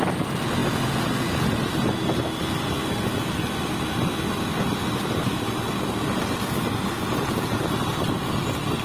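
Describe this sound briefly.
Wind rushing over the microphone on a moving scooter, with the steady hum of its small engine at cruising speed underneath.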